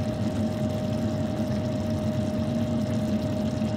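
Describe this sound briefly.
Steady low hiss with a faint hum, the background noise of a kitchen.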